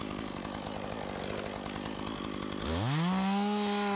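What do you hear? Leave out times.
Two-stroke chainsaw idling.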